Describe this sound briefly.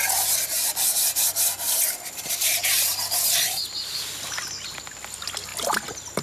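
A camp cup being scrubbed with grainy sand to scour ash and char off its outside.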